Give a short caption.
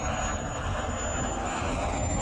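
Electric ducted fan of a Kobuz RC glider (folding-blade impeller, Jet 90 unit on 12S) spooling up to a high, steady whine over a rushing roar of air as the model flies past.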